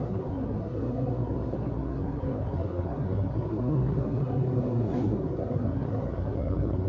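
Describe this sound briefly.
Steady road and engine noise heard from inside a car's cabin as it drives along a paved highway: a low, even hum.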